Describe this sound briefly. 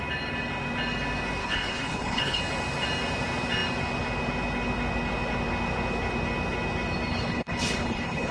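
Metra passenger train led by a former Amtrak F59PHI diesel locomotive approaching, its rumble growing steadily louder, over the steady ringing of the grade-crossing signal bell.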